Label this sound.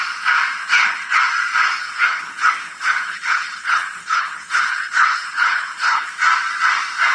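model train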